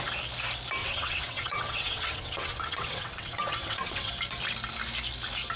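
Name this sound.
frying food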